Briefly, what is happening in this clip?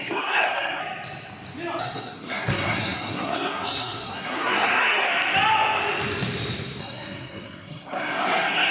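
Basketball game sounds in a large, echoing gym: a basketball bouncing on the hardwood floor, with players' voices and shouts on the court.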